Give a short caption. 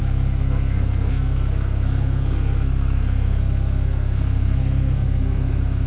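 All-terrain vehicle's engine heard from inside the cab, running loud and steady as it drives slowly.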